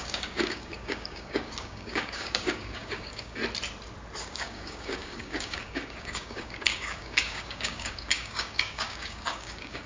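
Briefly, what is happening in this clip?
Eating sounds: biting and chewing of crispy-battered deep-fried turkey leg meat gnawed and pulled off the bone, many short mouth sounds.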